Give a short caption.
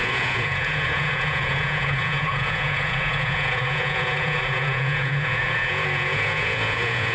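Dirt modified race car's V8 engine running loud and continuous, heard from inside the cockpit, with its pitch wavering a little as it drives around the oval.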